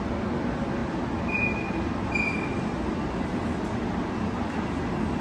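Steady low background rumble of an indoor space, with two short high chirps close together about one and a half seconds in.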